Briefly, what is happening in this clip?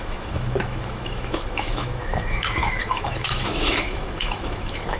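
A man chewing a mouthful of eel curry close to a clip-on microphone: scattered small clicks and mouth smacks.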